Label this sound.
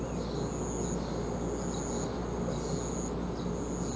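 insect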